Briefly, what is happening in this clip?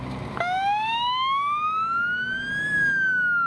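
A Scania fire engine's diesel engine runs as the truck pulls out, swelling a few times as it revs.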